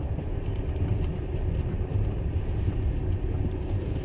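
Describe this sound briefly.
Passenger train running at speed, heard from inside the carriage: a steady low rumble of the running gear on the rails.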